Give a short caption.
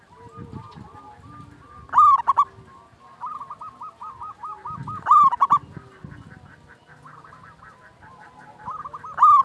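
Zebra dove (perkutut) singing.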